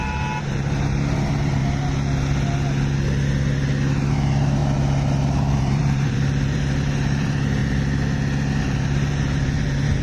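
Sonalika tractor diesel engine running steadily under load while pulling a second tractor, stuck deep in mud, by rope. A horn sounds for about a second at the very start.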